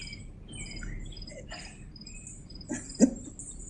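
Birds chirping repeatedly in the background, short high calls scattered through the stretch. About three seconds in, a brief low vocal sound from a person cuts in.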